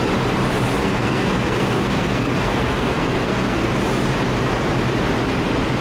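R142 subway train running with a loud, steady rumble.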